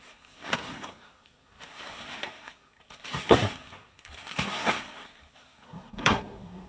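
Camping gear being loaded into a car's cargo area: about six separate soft thuds and fabric-and-plastic rustles as bags and a rolled foam mat are shoved into place.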